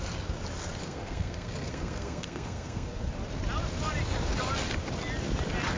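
Wind buffeting the camera microphone: a steady low rumble with hiss, a little louder from about four seconds in.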